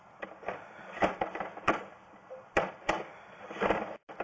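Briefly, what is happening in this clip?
Sewer inspection camera's push cable being fed into a PVC drain line: irregular knocks, clatter and short scraping bursts as the cable is shoved and the camera head moves along the pipe. A low steady hiss comes first.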